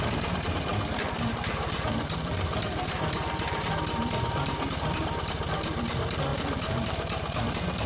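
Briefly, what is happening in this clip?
A tractor's diesel engine running steadily, with an even, rapid knocking beat over a low rumble.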